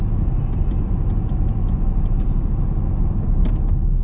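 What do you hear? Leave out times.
A car idling at a standstill, heard as a steady low rumble with surrounding street traffic while it waits at a red light.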